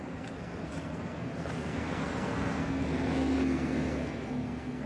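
A motor vehicle driving past, its engine hum swelling to a peak about three and a half seconds in and then easing off.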